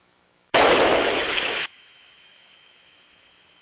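A loud burst of rushing noise, about a second long, on the cockpit intercom audio, switching on and cutting off abruptly like an open mic channel being keyed, with only faint hiss and a thin steady tone before and after.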